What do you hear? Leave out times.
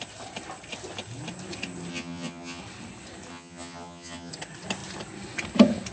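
A civet chewing and crunching a mouse: scattered small wet clicks.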